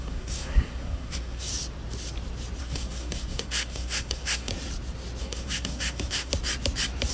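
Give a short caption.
Pencil sketching on paper.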